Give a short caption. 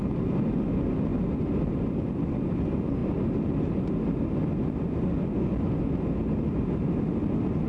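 Airbus A320 jet engines running at take-off power, heard from inside the passenger cabin during the take-off roll: a loud, steady, deep rush of noise with a faint high whine above it.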